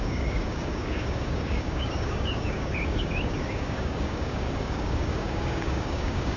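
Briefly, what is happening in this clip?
Open-valley ambience: a steady low rush of wind with a faint, steady high insect drone.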